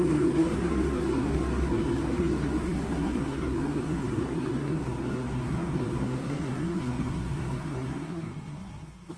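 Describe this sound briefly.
JCB backhoe loader's diesel engine running steadily as the machine works.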